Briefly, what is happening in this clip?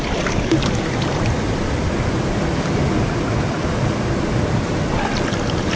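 River water rushing steadily.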